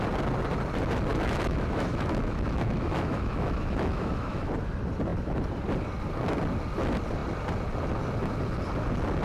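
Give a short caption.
Wind buffeting the microphone of a moving motorcycle, over the steady running of a Honda X-Blade 160's single-cylinder engine.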